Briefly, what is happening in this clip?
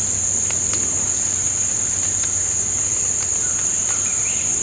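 Steady, loud, high-pitched insect chorus buzzing without a break, with faint scattered rustles of footsteps in dry leaf litter.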